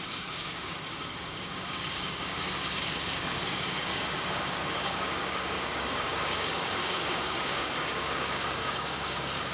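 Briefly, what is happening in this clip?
Class 52 diesel-hydraulic locomotive's Maybach MD655 engine running as the train draws in and past, with coach wheels rumbling on the rails.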